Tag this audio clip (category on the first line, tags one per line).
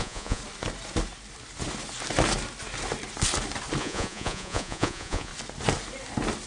Sound effects > Animals
Birds-flying
bigger-bird
Flapping-wings